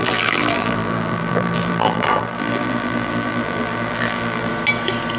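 Paper cups being handled on a wooden counter and powder spooned into them: a few sharp taps and clicks, the loudest two close together about one and a half seconds in, over a steady hum.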